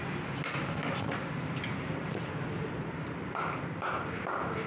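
Metal skimmer clanking against a large iron karahi: about nine irregular sharp strikes, the later ones ringing briefly, over a steady hiss.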